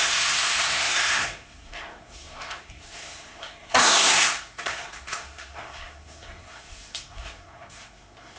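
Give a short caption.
Skirting-board masking being pulled off a roll on a dispenser stand.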